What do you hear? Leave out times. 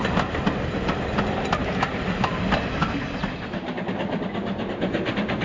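Steam train passing, hauled by a USA S160 2-8-0 steam locomotive.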